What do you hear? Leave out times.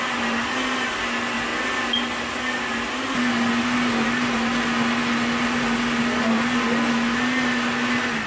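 Electric blender running, pureeing peeled beans with peppers, onions and water into moi moi batter.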